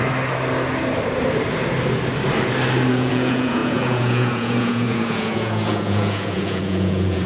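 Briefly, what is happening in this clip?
Jet airliner on approach.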